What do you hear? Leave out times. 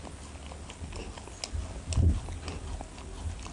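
Miniature dachshund mother licking her newborn puppy: faint wet licking and mouth clicks.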